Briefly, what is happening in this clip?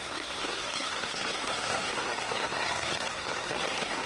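Steady rain falling.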